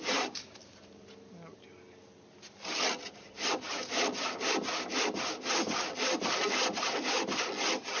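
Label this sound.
handsaw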